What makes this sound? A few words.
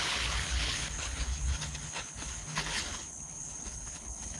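plant rustling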